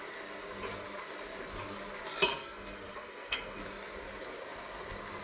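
Electric hand mixer running steadily, its beaters churning a crumbly dough in a stainless steel bowl. The beaters clack sharply against the metal bowl twice, about two and a half and three and a half seconds in.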